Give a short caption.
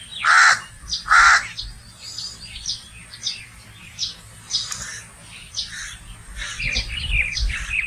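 House crow cawing in short runs of harsh caws.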